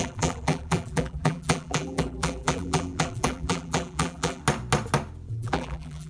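Wooden toy mallet tapping a digging tool into the plaster block of a dinosaur excavation kit, in a quick even rhythm of about four taps a second for five seconds or so, then one last tap about a second later.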